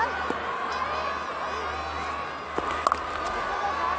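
A cricket bat striking the ball once, a single sharp crack about three seconds in, for a shot that runs away for four. Under it, a faint stadium-crowd murmur.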